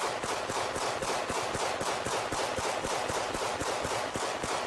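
Handgun fed from a very long flexible magazine, firing an unbroken string of rapid shots, about seven a second.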